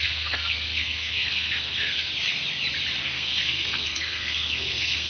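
A flock of young chicks peeping continuously, many overlapping high cheeps at once.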